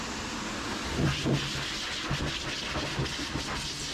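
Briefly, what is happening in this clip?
High-velocity dog grooming dryer blowing air through its hose and nozzle onto a wet schnauzer's coat: a steady airy hiss with a low hum, drying the dog after its bath.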